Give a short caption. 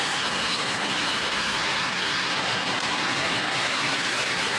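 Street traffic: steady road noise of passing cars and a pickup truck.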